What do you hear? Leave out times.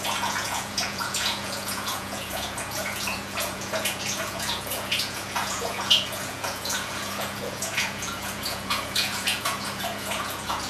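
Water running and splashing in an irregular patter, over a steady low hum.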